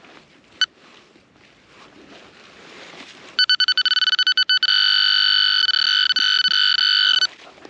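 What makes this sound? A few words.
pinpointer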